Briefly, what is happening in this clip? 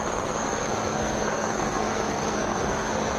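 Airflow rushing past a Skyhunter RC plane in flight, recorded from its onboard camera, with a steady high whine from its electric motor and a low hum.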